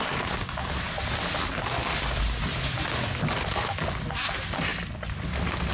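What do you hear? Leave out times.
Plastic bags rustling and crinkling as they are handled and filled with rice, in a run of small irregular crackles.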